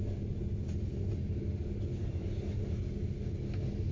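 ED4MK electric commuter train running along the track, heard from inside the passenger car: a steady low rumble with a constant hum beneath it and a few faint ticks.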